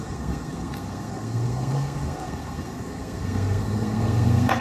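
Metal spanner working on the injector fittings of a small model diesel engine: a single sharp metallic clink near the end, over a low steady rumble in the background.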